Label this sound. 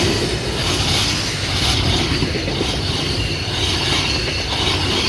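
freight train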